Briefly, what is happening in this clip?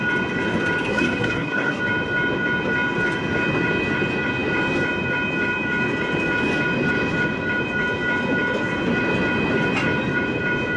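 Railroad grade-crossing warning bell ringing rapidly and steadily over the rumble and wheel clatter of a train rolling through the crossing.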